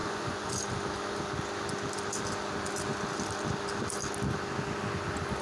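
Steady mechanical hum, like a running fan, with a few small scattered clicks of metal rings knocking together as a hand moves over them, a little cluster of them about four seconds in.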